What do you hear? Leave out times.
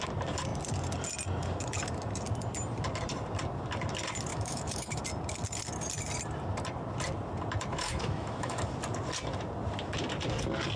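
Keys jangling and clinking as they are handled at a door's deadbolt: many small sharp metallic clicks that come and go with short pauses.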